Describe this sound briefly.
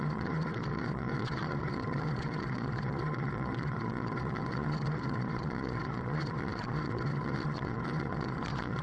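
Boat engine running steadily at a constant speed, its pitch unchanging throughout.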